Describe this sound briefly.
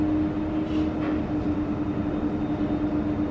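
Steady mechanical hum: one constant tone held throughout over a continuous low rumble.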